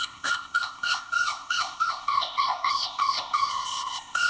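Beagle puppy whining: a quick string of short, high-pitched cries, each falling in pitch, about three a second, with one longer, steadier cry near the end.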